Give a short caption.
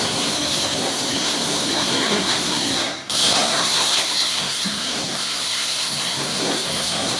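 Pressure washer running, its jet hissing as it sprays water onto a window air conditioner's coil fins and fan housing. The spray stops and starts again several times.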